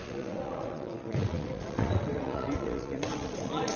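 A few sharp, echoing knocks of badminton rackets hitting the shuttlecock as a doubles rally gets going, over the chatter of voices in a large sports hall.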